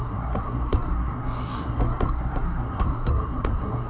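Stylus clicking and tapping against a tablet screen during handwriting: about a dozen faint, sharp, irregular clicks, roughly three a second, over a low steady hum.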